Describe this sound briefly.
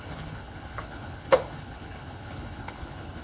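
Chopped vegetables and leafy greens dropped by hand into a stainless steel pot of simmering broth: scattered soft taps and rustles.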